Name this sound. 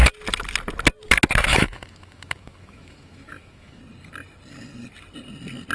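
camera impact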